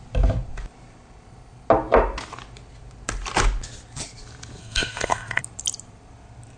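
Close-up mukbang eating sounds: irregular crunching and clicking of chewing crunchy food, with one sharp click about five seconds in.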